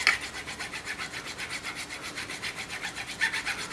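Nut slotting file rasping back and forth in a string slot of a bone guitar nut: faint, quick, even strokes, about five a second.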